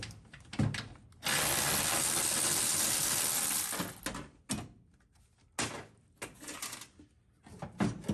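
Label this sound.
cordless ratchet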